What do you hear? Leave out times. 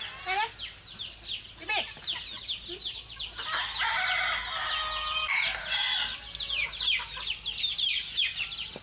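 A flock of chickens clucking and calling without a break, with a rooster crowing loudly several times over it.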